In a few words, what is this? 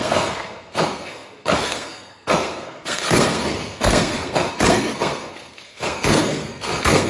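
shotgun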